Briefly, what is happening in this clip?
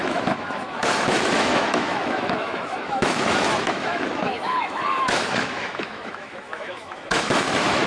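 Aerial fireworks bursting overhead: many sharp bangs in quick, irregular succession.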